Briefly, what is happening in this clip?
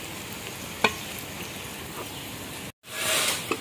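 Cooking at a large metal pot over an open wood fire.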